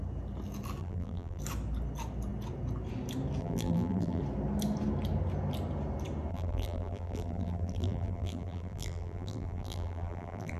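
A person chewing a small piece of raw green chili pepper: irregular small crunches and wet mouth clicks, stopping shortly before the end.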